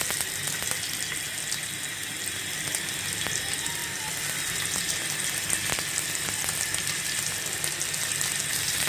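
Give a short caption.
Sliced onions sizzling and crackling in hot oil in a nonstick frying pan, stirred with a spatula.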